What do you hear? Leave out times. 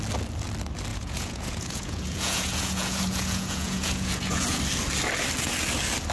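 Rustling and crinkling handling noise from a hand-held phone on a walk, over a low rumble, with scattered light clicks.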